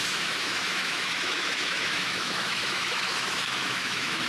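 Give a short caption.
Wind and waves on choppy sea.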